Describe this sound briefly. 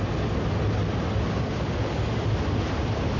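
A long freight train of autorack cars rolling past close by: steady rumble and rattle of steel wheels on the rails.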